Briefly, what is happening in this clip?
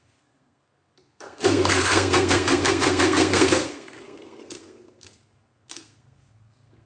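Rheinmetall SASL electric mechanical calculator: three clicks as keys are set on its keyboard.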